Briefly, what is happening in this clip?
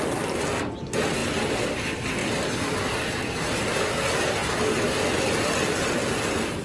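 Water spraying from a hose nozzle onto a truck's body.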